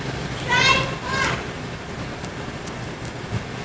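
A child's voice gives two short high-pitched calls about a second in, faint under a steady background hiss.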